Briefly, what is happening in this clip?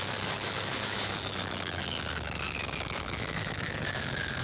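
Heinkel He 111 bomber's piston engine running.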